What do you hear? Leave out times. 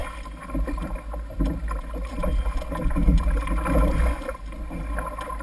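Water rushing and slapping along a kayak's hull as the boat is pulled through the chop by a hooked tarpon, with wind rumbling on the microphone.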